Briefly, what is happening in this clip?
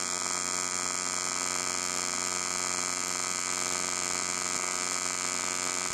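AC TIG welding arc on aluminum from an AHP AlphaTIG 200X welder.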